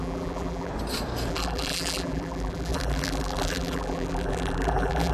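A paper napkin rustles and rubs in short scratchy spells as hands are wiped. Under it runs the low steady hum of street traffic, growing a little louder toward the end.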